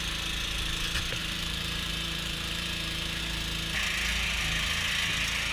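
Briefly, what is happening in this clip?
Small engine running steadily at an even pitch.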